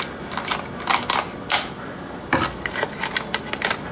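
Metal serving utensil and hard crab shells clicking and tapping against a pan and a ceramic plate as seafood spaghetti is dished up: a run of light, irregular clicks, with a sharper clack a little under one and a half seconds in.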